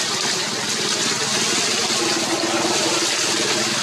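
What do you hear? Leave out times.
Steady hissing outdoor background noise.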